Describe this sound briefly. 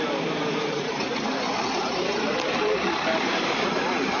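Indistinct murmur of many voices talking at once, over the running of vehicle engines in the street.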